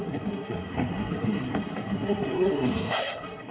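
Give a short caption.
Suburban passenger train running on the rails with a continuous rumble.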